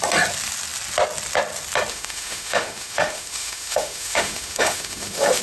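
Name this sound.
spatula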